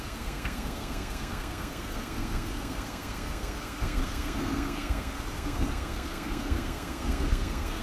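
Interior running noise of a Bergen Bybanen light-rail tram (Stadler Variobahn) moving along street track: a steady low rumble of wheels on rail and drive equipment, a little louder from about four seconds in.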